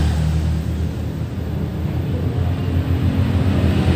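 A motor vehicle engine running, low and uneven.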